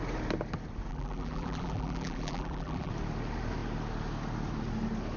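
Twin Yamaha outboard motors running steadily at high-speed trolling speed, mixed with rushing wake water and wind noise. A few sharp clicks sound about half a second in.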